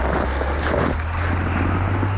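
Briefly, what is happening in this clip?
A 4x4's engine working hard in snow.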